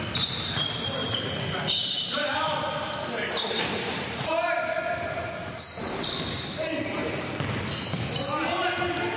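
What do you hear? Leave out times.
A basketball bouncing on a gym floor amid players' shouts and calls, echoing in a large hall.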